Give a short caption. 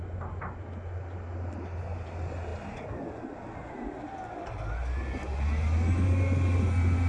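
Cat 950H wheel loader's diesel engine working hard, revving up and easing off several times as the machine pushes and lifts snow.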